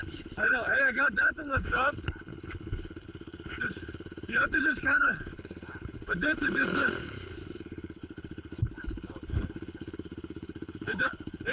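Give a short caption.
Four-stroke dirt bike engine accelerating.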